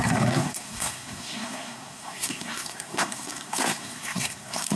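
Fingers poking and pressing into slime, making short wet clicks and squishes: a quick crackling run in the first second, then a handful of separate pokes.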